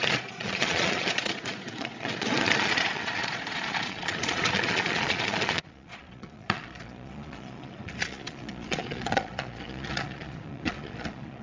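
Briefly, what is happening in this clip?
A large plastic bag crinkling while ring-shaped cereal is poured from it into a plastic food container.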